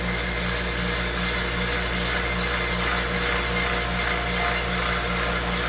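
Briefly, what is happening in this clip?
Vacuum pump running steadily as it evacuates a glass bell jar, a loud hum with a fast, even pulse.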